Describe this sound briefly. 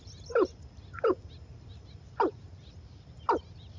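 Rail (gà nước) calling.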